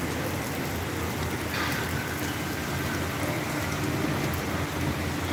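Steady rain falling on wet paving, an even hiss of drops.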